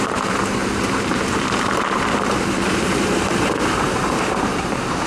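A Volvo sedan's tyres crunching slowly over a gravel and sand lot, giving an uneven crackle of small stones, over a faint low engine hum that fades about three seconds in.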